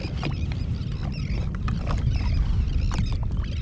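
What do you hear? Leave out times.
Steady low rumble of open-air ambience on the water.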